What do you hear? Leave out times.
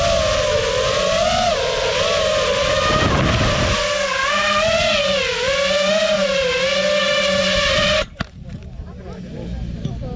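FPV racing quadcopter's motors and propellers whining steadily, as heard from its own onboard camera, the pitch wavering slightly with throttle.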